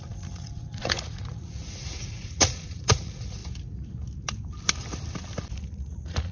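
Freshly dug ginger rhizomes being broken apart and handled into a woven bamboo basket: scattered sharp snaps and knocks, the two loudest about half a second apart around two and a half seconds in, over a low steady outdoor rumble.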